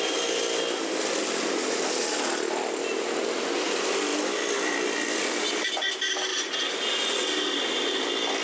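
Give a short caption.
A stream of motorcycles riding past one after another in city traffic.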